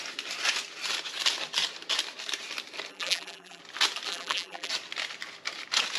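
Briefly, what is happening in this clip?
Baking paper crinkling and rustling as it is folded and pressed into a pie tin.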